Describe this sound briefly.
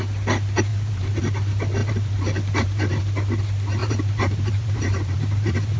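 Glass dip pen nib scratching across grid paper in short strokes as words are written in ink.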